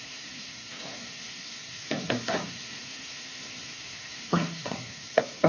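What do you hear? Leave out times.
Knocks and clatter from handling an aluminium cooking pot of mashed potatoes and its wooden spoon as the pot is lifted off a gas stove.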